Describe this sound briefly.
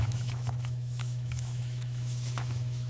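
Room tone: a steady low hum with scattered faint clicks and rustles.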